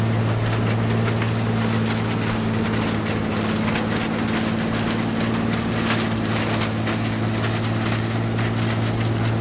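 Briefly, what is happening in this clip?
A 1960s John Deere 95 combine running steadily while harvesting corn.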